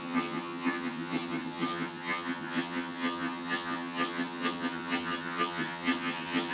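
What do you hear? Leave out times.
1920s American Blower Co. vertical 7x7 double-acting steam engine running on a test run.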